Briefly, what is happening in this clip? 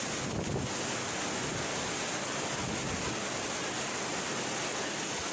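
Heavy rain pouring down in a thunderstorm: a steady, dense hiss.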